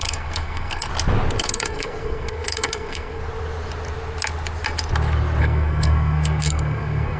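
Ratcheting wrench clicking in short quick runs as 12 mm bolts are loosened, fewer clicks in the last few seconds.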